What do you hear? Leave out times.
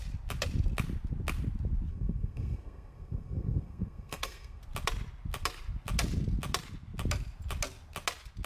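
Daisy Model 74 CO2 BB rifle firing a long string of sharp cracks.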